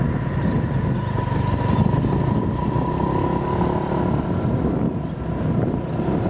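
Motorbike engine running steadily while riding, with wind noise on the microphone.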